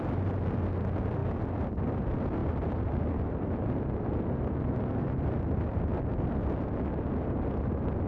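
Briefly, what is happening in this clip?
Wind buffeting the microphone of a moving motorcycle, a steady loud rush.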